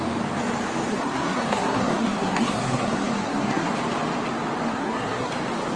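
Steady street traffic noise, with a low engine hum that fades a little over halfway through.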